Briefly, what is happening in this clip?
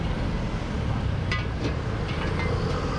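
Gas wok burner running with a steady rushing noise under the wok.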